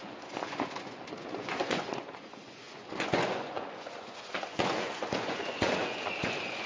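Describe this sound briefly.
Fireworks and firecrackers going off all around in a dense, continuous run of sharp bangs and crackles. Short whistles falling in pitch come through several times.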